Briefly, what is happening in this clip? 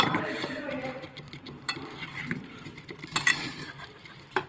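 Irregular taps and clinks of a shallow metal pan as a small child slaps and presses a piece of dough in it with bare hands, a few sharp knocks spread through.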